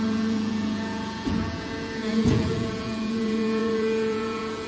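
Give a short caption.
Hydraulic power unit of a scrap metal baler running: electric motor and pump giving a steady hum with a whine at one fixed pitch.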